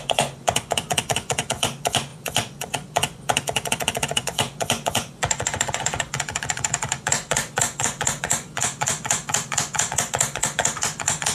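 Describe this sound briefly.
Typing on an HHKB Professional 2's Topre electrocapacitive keys, stock and unlubricated.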